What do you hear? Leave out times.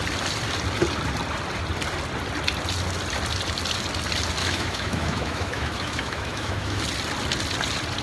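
Water from an outdoor tap running steadily into a plastic bucket, mixed with water poured over a person's head trickling and splashing onto the concrete as hair colour is rinsed out.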